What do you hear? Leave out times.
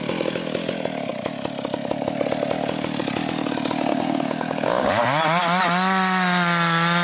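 Two-stroke chainsaw cutting into a tree trunk at full throttle.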